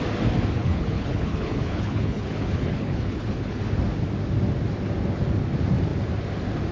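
Steady low rumble of wind buffeting the microphone, mixed with water rushing and churning in the wake of a moving harbour ferry.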